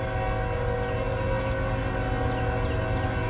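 Diesel locomotive's air horn sounding one long blast of several tones at once, held steady for about four seconds and cutting off shortly before the end, from a freight train approaching out of sight.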